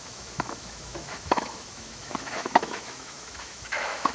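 Tennis ball being hit with rackets and bouncing on a clay court during a rally: a series of sharp knocks spaced about a second apart, the loudest about one and a half seconds in and again near three seconds in.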